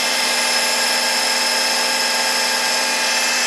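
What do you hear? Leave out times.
Vernier geared-head milling machine cutting a fuller into a 5160 spring-steel sword blank with a 32 mm four-tooth Iscar indexable cutter at 1200 RPM, throwing a stream of chips. The cutting is a steady, even noise with a constant hum under it.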